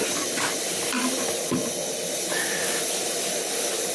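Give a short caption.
Clicks and knocks of gear being handled.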